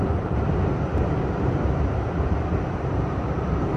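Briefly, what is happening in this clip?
A New York City subway train running steadily through a tunnel, heard from inside the car as a continuous rumble.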